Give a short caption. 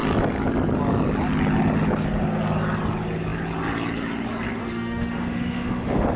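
Propeller-driven aircraft flying past, its piston engine running with a steady low note.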